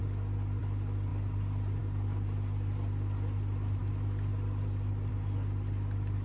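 Steady electric hum of koi pond filter equipment running: a strong low drone with faint steady higher tones above it, unchanging throughout.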